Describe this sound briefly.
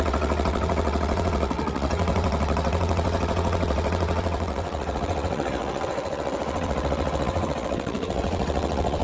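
Wooden boat's engine running steadily under way, a deep continuous hum with a rush of water along the hull.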